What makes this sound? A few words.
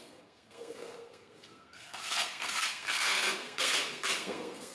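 scraping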